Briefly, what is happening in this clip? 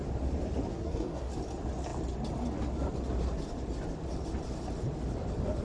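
MTR Light Rail train passing close by on its track.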